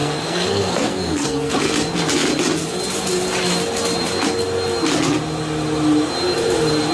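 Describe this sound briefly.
Bissell Pet Hair Eraser upright vacuum running over a rug. Its motor hum holds steady under a thin high whine, while lower tones waver up and down as the vacuum is pushed back and forth.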